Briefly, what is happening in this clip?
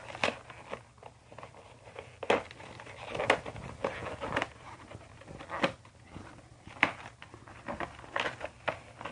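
Cardboard and plastic packaging of a Pokémon trading card deck box being torn open and handled.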